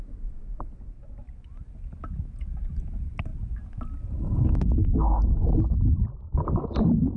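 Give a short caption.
Lake water sloshing and splashing as a person wades and works a perforated metal sand scoop.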